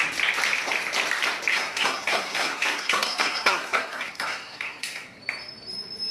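A small group of people clapping, a fast dense patter of hand claps that dies away about five seconds in.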